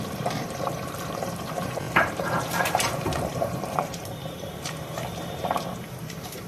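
A spatula stirring potato chunks and beef through thin curry in an aluminium pressure cooker: liquid sloshing, with a few light knocks of the spatula and potatoes against the pot, the strongest about two and two and a half seconds in.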